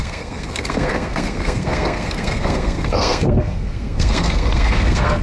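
Mountain bike riding down a dirt trail: tyres rolling and the bike rattling over the ground, with wind buffeting the microphone. Frequent small knocks, and a louder knock about three and a half seconds in.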